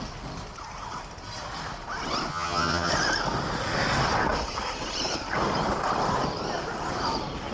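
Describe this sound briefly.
Radio-controlled cars' motors whining on a dirt track, the pitch rising and falling as they speed up and slow down.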